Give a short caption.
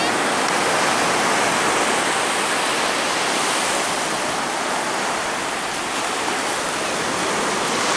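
Surf breaking and washing up a beach.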